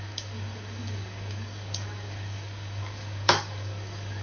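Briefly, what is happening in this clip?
Large knitting needles clicking against each other as a row of knit stitches is worked.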